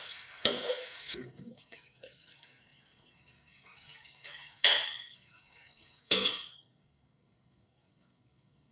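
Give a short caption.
Chopped greens sizzling as they are stir-fried in a wok, with the spatula scraping and knocking against the pan.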